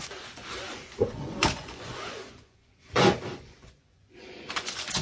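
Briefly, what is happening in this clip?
Kitchen handling noises: scattered knocks and clatters on a stainless-steel counter as a kitchen scale and a baking tray are moved about.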